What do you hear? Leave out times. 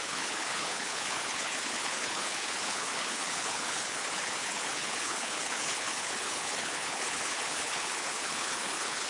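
Whitewater rapids on the Chattooga River rushing in a steady, unbroken wash of noise.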